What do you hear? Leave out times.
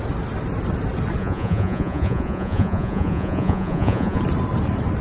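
Wheels of a trolley bag rolling over a paved floor as it is pulled along: a steady rumbling noise.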